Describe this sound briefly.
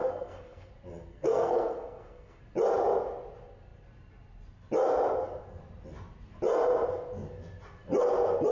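Angry rottweiler barking.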